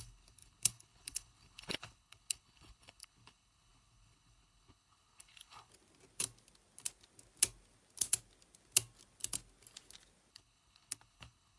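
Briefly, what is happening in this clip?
Small screwdriver and fingers working the metal tape mechanism of a Sony TCM-450 cassette recorder: irregular sharp clicks and taps of metal parts and levers as a re-ground screw is driven back in and the mechanism is tried.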